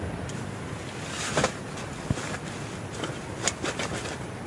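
Camping gear being handled on a tent floor: a brief rustle about one and a half seconds in, then a few light clicks and taps as items are picked up and set down.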